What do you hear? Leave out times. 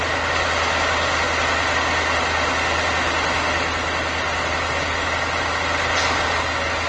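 Heavy KAMAZ truck's diesel engine running steadily: a low drone under an even rushing noise.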